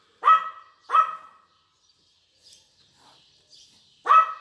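A dog barking: two barks close together about half a second and half a second in, then one more bark near the end.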